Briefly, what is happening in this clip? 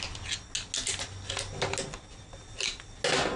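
Hand tool clicking and clinking on the steel selector linkage and bolts of a cast iron Powerglide transmission as the linkage is undone: a string of irregular sharp metal clicks.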